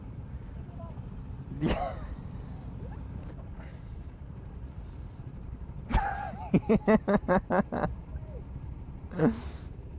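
A person laughing: a loud burst about five and a half seconds in, then a quick run of about ten ha-ha pulses that lasts over a second, over steady low background noise.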